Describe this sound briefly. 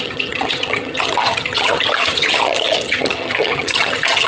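Hands squeezing and kneading wet, watery mud in a plastic tub: irregular squelching and sloshing, one wet sound after another.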